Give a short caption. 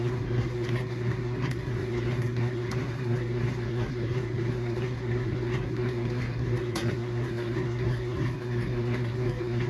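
KitchenAid washing machine running a small load of towels on its low-low speed setting: a steady motor hum with a constant whine and a few faint clicks.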